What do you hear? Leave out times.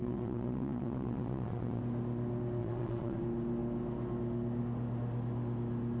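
Lawn mower engine running steadily at a constant speed, loud and even throughout.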